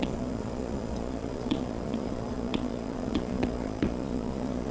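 Plastic stylus tip tapping and stroking on an iPad's glass screen: about half a dozen light, sharp clicks, irregularly spaced, over a faint steady hum.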